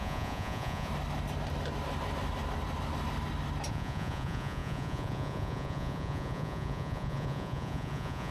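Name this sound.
truck engine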